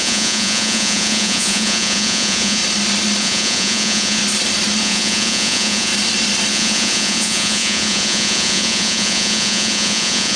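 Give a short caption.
Holz-Her Eco-Master 7120 CNC machining centre running, a steady mechanical drone with a faint high whine over it, broken by a few brief sharp clicks.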